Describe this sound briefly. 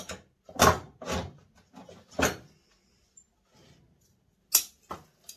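Metal bonsai scissors handled and snipping spruce shoots.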